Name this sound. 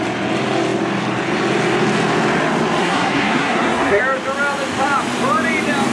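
race car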